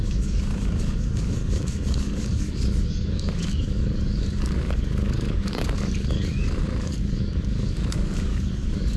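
Cat purring steadily close up while being stroked, with scattered light crackles of dry leaves under it.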